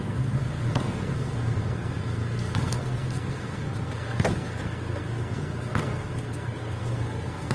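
A volleyball being struck during a rally: about seven sharp slaps of hands and forearms on the ball, roughly one every second and a half, over a steady low hum.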